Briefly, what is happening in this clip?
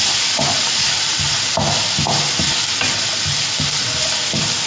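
Chopped onions sizzling in hot oil in a non-stick frying pan, stirred with a wooden spatula that clicks and scrapes against the pan many times. The sizzle grows slowly quieter.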